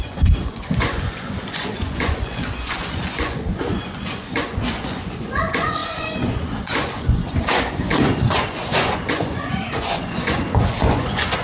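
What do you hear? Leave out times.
Draft mules being harnessed: harness hardware clinking and rattling and hooves shifting on a dirt barn floor, a string of short clicks and knocks.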